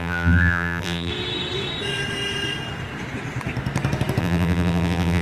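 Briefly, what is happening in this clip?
Motorcycles and scooters passing on the road.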